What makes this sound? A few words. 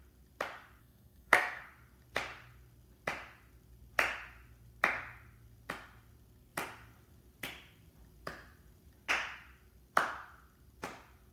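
hand clap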